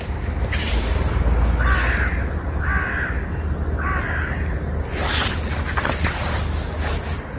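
Three short, harsh animal calls about a second apart, over a steady low rumble, with a few sharp knocks near the end.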